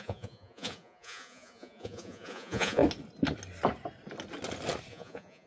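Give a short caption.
Loose building stones knocking and scraping against each other as they are sorted and lifted by hand from a rubble heap. There are irregular clacks throughout.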